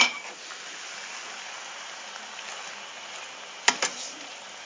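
A slotted spoon stirring cooked rice and meat in a pot, with a few sharp knocks of the spoon against the pot over a steady hiss.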